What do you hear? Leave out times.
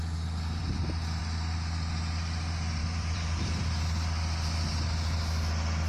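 John Deere 4430 tractor's six-cylinder diesel engine running steadily as it pulls a mower conditioner through tall hay grass.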